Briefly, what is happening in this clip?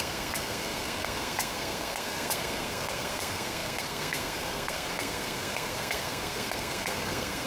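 Sperm whale echolocation clicks picked up on a deep-water hydrophone.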